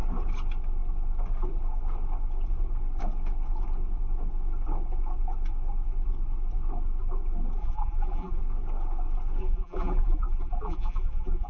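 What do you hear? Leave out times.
Steady low rumble of a small boat's outboard motor running, with scattered light knocks.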